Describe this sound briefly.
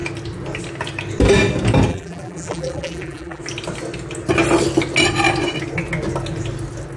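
Kitchen dishes and utensils being handled, giving a handful of separate clinks and clatters.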